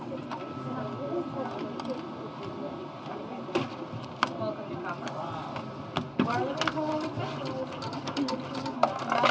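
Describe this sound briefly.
Indistinct background talk in a casino studio, with scattered light clicks and taps.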